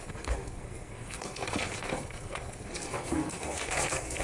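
Papers in an open three-ring binder being handled and rustling, with a single thump about half a second in and a run of small clicks and crinkles after it.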